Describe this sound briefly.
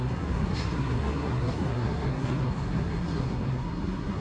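Steady low rumble of motor-vehicle traffic.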